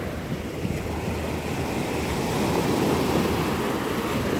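Small surf breaking and washing up onto a sandy shore, a steady rushing wash that swells about halfway through.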